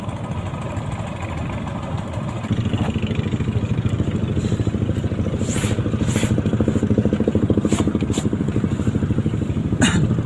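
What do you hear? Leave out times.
A small engine running steadily, with a few sharp clicks.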